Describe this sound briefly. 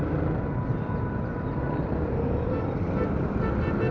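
Busy street traffic heard from a slowly moving motorcycle: steady engine and road noise.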